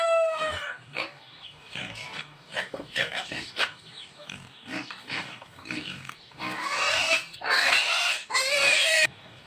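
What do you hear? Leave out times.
Hungry pigs squealing in loud, irregular bursts at feeding time, with chickens clucking among them.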